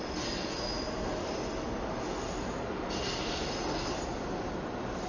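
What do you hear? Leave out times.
New York City subway train running through the station.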